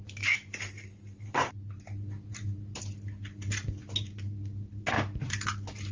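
Wire whisk clicking and scraping in a mixing bowl of chopped vegetables as eggs go in. Soft, irregular crunches and clicks, with a few sharper knocks.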